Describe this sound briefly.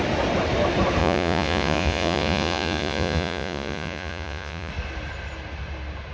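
Electric commuter train passing close by.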